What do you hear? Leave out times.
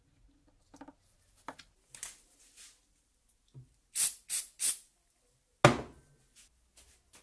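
Hand-fitting of a wooden jig: scattered knocks, clicks and rubbing of wood and metal parts being handled and set in place.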